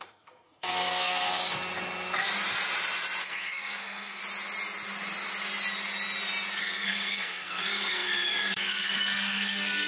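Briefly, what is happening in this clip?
Power tools running on timber in two long stretches, with a quieter break and a few sharp knocks between them. In the last stretch a Makita circular saw cuts along a thick live-edge wooden slab.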